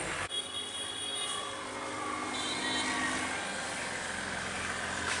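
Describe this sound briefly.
Background voices and traffic-like street noise.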